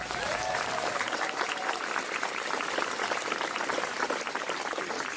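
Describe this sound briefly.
Crowd applauding.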